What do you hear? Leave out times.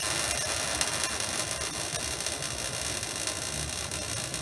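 Wire-feed welding arc on mild steel.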